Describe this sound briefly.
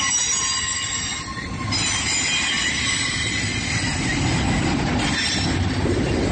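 Double-stack intermodal train's steel-wheeled well cars rolling past close by, with a steady low rumble. The wheels keep up a high-pitched squeal against the rails as the cars round a curve.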